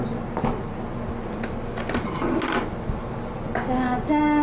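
Scattered light clicks and taps of hands working open a cardboard camera box, pulling at its flaps and tape. Near the end a short burst of voice and a held vocal tone of about half a second.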